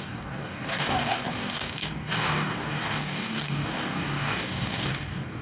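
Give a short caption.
Dry sand-cement lumps crushed and crumbled by hand, giving a gritty crunching and crackling as grit and dust fall.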